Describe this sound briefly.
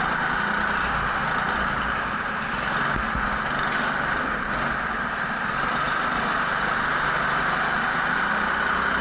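Go-kart engine running continuously, heard from onboard the kart, its note swelling and easing as the kart drives through the corners, with a few faint knocks.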